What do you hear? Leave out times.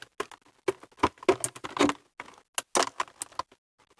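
Irregular small plastic clicks and taps from an action figure's accessories and packaging being handled and set down on a desk.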